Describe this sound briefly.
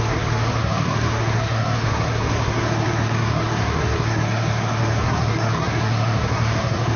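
Scrap car baler's hydraulic power unit running steadily, a low, even drone, while its hydraulic grab is worked.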